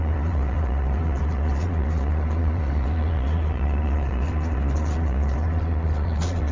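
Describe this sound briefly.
Steady low drone of a coach bus on the move, heard inside the cabin: engine and road noise.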